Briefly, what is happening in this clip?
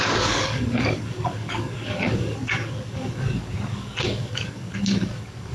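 A person eating pakhala (watered rice) and fried fish by hand, close to the microphone.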